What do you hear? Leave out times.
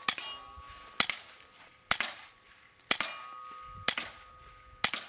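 Suppressed Smith & Wesson M&P 22 pistol with a Liberty Cans Lucky Bee suppressor, firing .22 LR in slow, steady shots.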